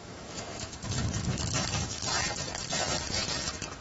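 Foil wrapper of a 2017 Topps Chrome Jumbo baseball card pack being torn open and crinkled by hand: a run of crackling tears starting about a second in, loudest near the middle and again near the end.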